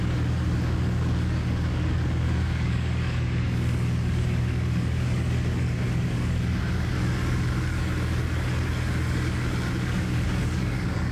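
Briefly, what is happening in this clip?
Light aircraft's piston engine and propeller droning steadily in flight, heard from inside the cockpit.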